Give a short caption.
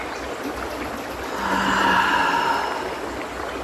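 River water flowing steadily over stones in a shallow rocky stream.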